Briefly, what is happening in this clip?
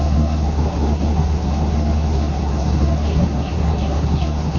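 376-cubic-inch LSX V8 exhaust, through long-tube headers, a 3-inch Y-pipe and a Magnaflow muffler, idling steadily.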